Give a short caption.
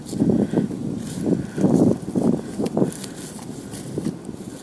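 Dry grass and weed stems rustling and crackling close to the microphone, with many scattered small clicks and a few louder, muffled stretches as the plants brush past.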